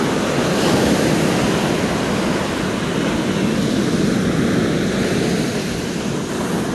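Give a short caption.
Ocean surf breaking and washing up a sandy beach.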